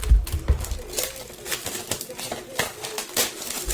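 Plastic shrink wrap on sealed trading-card boxes crinkling and rustling as the boxes are handled, with scattered light clicks and one sharp click about three and a half seconds in.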